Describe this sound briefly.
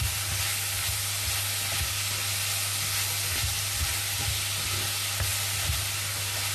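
Sliced vegetables sizzling as they stir-fry in a non-stick wok, with a wooden spatula knocking and scraping against the pan at irregular intervals. A steady low hum runs underneath.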